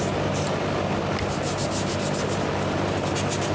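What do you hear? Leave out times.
Hand block sanding of body filler on a steel truck hood.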